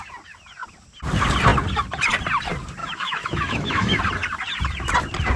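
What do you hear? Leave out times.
A flock of white meat chickens peeping and clucking inside a chicken tractor.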